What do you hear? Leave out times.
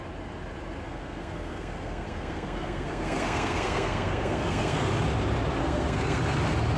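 Two Class 37 diesel locomotives with English Electric engines accelerating a freight train through a station under an echoing arched roof.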